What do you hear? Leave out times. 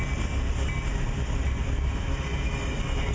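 Freight train passing.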